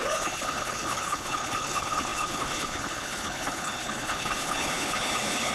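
Cordless drill spinning the pinion of a rebuilt Ford 8.8 IRS differential, turning the 3.73 ring gear as a test spin of the freshly set-up gears. A whine rises as it spins up, holds steady, then stops abruptly with a click near the end.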